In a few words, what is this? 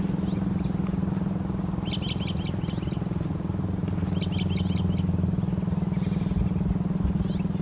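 songbird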